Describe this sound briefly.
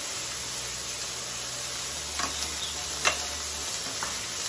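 Julienned carrots and bell peppers sizzling in a hot nonstick pan as they are stir-fried with a wooden spatula, which knocks against the pan in irregular taps over the steady hiss.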